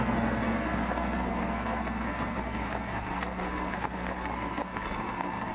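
A homemade rail speeder's small engine running steadily as the cart rolls along the track: an even low hum with rumble, easing slightly in level.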